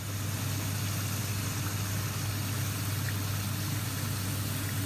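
Homemade chips sizzling steadily in hot oil in a wire frying basket, with a steady low hum underneath.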